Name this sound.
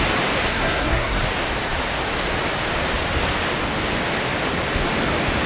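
wind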